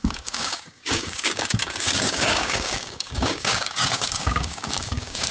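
Dry leaf litter rustling and crackling close up as a hand rummages through it in a rock crevice, a dense run of small crunches and clicks.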